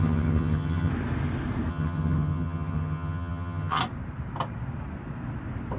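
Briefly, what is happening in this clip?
Truck grille and headlight parts being handled and fitted onto the front end: scattered sharp clicks and knocks, several in quick clusters, over the rustle and bump of handling.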